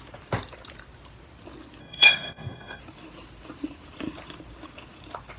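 A utensil clinking sharply against a dish once, about one and a half seconds in, with a brief ring. A fainter tap comes before it and small quiet clicks of eating follow.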